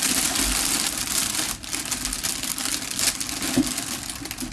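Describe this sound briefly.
Plastic biohazard bag crinkling and rustling continuously as it is handled and pulled open by hand.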